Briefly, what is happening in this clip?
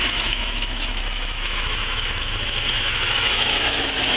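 Outdoor street ambience with car traffic, picked up on a handheld camera's microphone.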